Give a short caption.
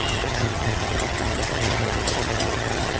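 Rain pattering steadily, with many scattered sharp drop hits, over a low wind rumble on the microphone.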